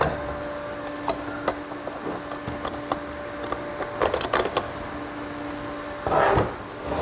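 Steel parts clicking, knocking and scraping against the transfer case as the shift fork and collar of a BorgWarner 1356 transfer case are worked loose by hand, with a cluster of clicks about halfway through and a louder scrape near the end. A steady hum of a shop fan runs underneath.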